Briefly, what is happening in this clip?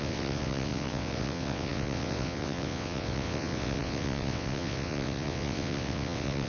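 A large waterfall in high flood, a steady heavy rush of falling water.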